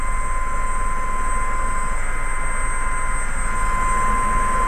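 ES101 Raven helicopter hovering low, heard from inside the cockpit: steady engine and rotor noise with a low rumble and a constant high-pitched whine.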